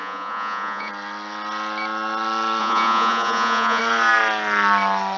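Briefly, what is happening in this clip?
DLE-111 twin-cylinder two-stroke gasoline engine of a large radio-controlled aerobatic plane flying overhead.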